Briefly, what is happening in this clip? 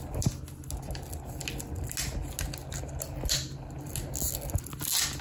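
Foil booster pack of Pokémon trading cards being torn open by hand: irregular crinkling and tearing crackles as the fingers pick along the sealed top.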